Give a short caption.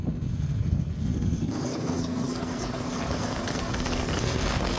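Firefighting helicopter carrying a water bucket.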